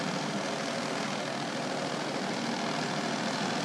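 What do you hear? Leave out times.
Rug Badger rug-dusting machine running on a rug, its electric motor and beaters making a steady, loud drone.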